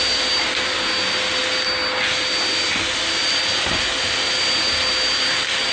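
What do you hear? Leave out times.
Vacuum cleaner running steadily with a high whine, its floor nozzle on a rug, with a few sharp knocks now and then.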